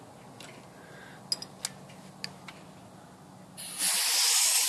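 Compressed-air blow gun hissing in one loud blast of a little over a second near the end, blowing out the type segment and typefaces of an electric typewriter after their solvent cleaning. Before it come a few light clicks and taps from brush work on the typefaces.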